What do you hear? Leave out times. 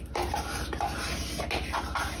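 Several light, irregular taps and knocks as ricotta is scraped and tapped out of a small plastic tub into a square bowl.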